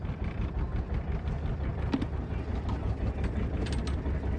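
The small fishing boat's engine running, a steady low rumble, with a few light clicks about two and four seconds in.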